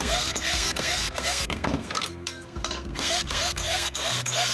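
Cordless drill/driver running in spurts as it backs screws out of a factory car radio's climate-control panel, with a repeating short rising whine about three to four times a second.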